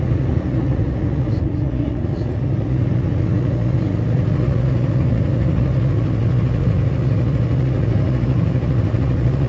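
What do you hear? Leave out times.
Truck engine and tyre noise heard from inside the cab while cruising at steady speed: an even, unchanging hum.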